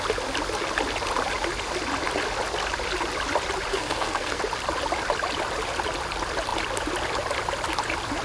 Sansia River, New Taipei City - Standing streams
The sound of water, Stream, Cicadas cry, Traffic Sound
Zoom H4n +Rode NT4
8 July 2012, 09:01